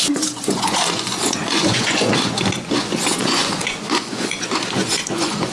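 Food and utensils being handled close to the microphone: a steady run of small, irregular clicks, taps and crackles.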